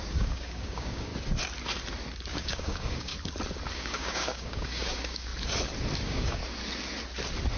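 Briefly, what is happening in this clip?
Footsteps on dry leaf litter and brush, with rustling of vegetation as several people walk through undergrowth, the steps coming irregularly.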